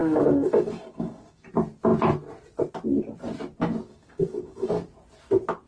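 A long thin wooden rolling pin (oklava) working thin baklava dough on a wooden pastry board: a string of short, irregular rubbing strokes and knocks, the loudest about two seconds in. A brief pitched, voice-like sound comes at the very start.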